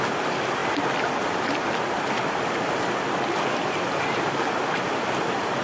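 Steady outdoor lake ambience: an even rush of breeze and rippling water, with one sharp click about a second in.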